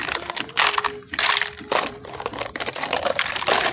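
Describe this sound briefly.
Hard plastic toy vehicles being dropped and pushed into a plastic lattice basket: a run of irregular clacks and rattles of plastic on plastic.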